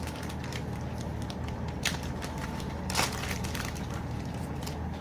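Packaging being handled, crinkling and clicking in many short crackles, with two sharper clicks a little before the middle.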